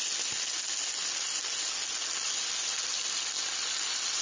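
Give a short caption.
Pork and raw chicken pieces sizzling in hot oil on a steel saj pan.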